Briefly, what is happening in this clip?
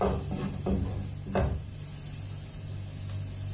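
Food sizzling in a granite-coated frying pan while a spatula stirs and scrapes through it.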